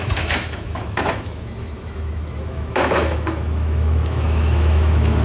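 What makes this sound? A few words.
copier parts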